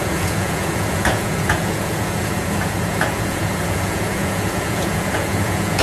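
A spatula stirring squid adobo in a nonstick frying pan: a few sharp clicks and taps of the utensil against the pan over a steady low hum.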